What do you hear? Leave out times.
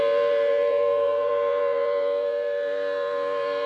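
Federal Signal Thunderbolt 1000T outdoor warning siren sounding its steady alert tone.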